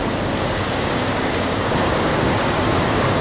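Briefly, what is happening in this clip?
Many multi-head computerised embroidery machines running together on a factory floor make a loud, steady, dense mechanical clatter.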